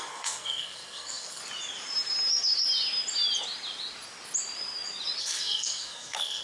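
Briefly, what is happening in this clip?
Small forest birds chirping and calling, many short high chirps close together.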